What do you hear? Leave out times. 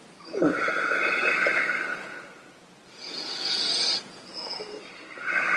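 A man breathing deeply and audibly while holding a backbend.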